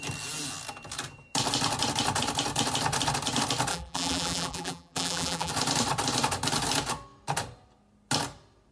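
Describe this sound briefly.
Fast typing on a 1975 Royal Custom III manual portable typewriter: rapid key and typebar strikes in long runs, broken by short pauses.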